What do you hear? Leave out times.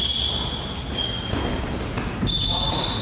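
A basketball thumps on a hardwood gym floor and sneakers squeak as players cut and stop.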